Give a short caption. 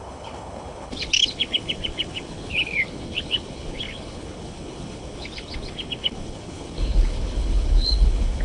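Songbirds chirping and calling in short bursts and trills, changing in character from one edited segment to the next.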